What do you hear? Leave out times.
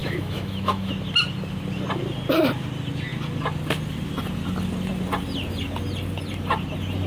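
Chickens clucking in short, scattered calls, a few of them louder and sharper, over a steady low hum.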